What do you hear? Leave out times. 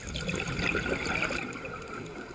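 Scuba diver breathing through a regulator underwater.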